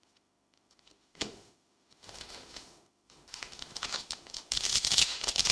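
A single soft knock, then rustling that grows into the loud crinkling and tearing of a foil wrapper as a 2023 Select AFL Legacy trading-card pack is ripped open, loudest over the last second or so.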